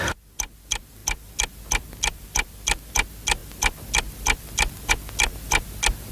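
Steady ticking like a clock, about three even ticks a second, growing a little louder toward the end.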